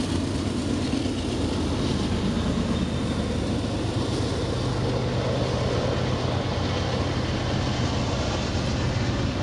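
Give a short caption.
Norfolk Southern freight train passing close by.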